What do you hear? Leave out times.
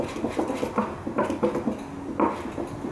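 Metal palette knife scraping and tapping against a paper plate while mixing thick acrylic paint, in irregular short strokes.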